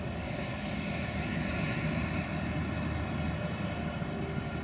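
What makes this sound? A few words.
diesel locomotive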